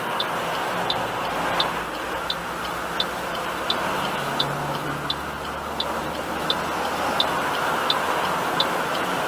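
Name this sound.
turn signal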